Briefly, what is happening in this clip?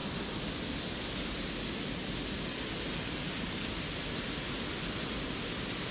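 Steady rush of water pouring through a small river's outflow (слив), an even noise with no breaks.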